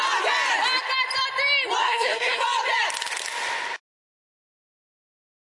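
A group of girls shouting together in a team huddle chant, many voices at once. It cuts off suddenly about three and a half seconds in.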